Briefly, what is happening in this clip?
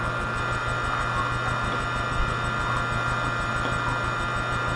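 Steady electrical mains hum in the recording: a constant low drone with a layer of high, thin whine, unchanging throughout.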